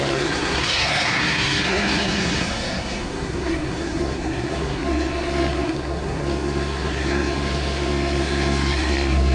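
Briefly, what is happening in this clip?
Electric Goblin 700 RC helicopter in flight: steady rotor noise with a motor whine.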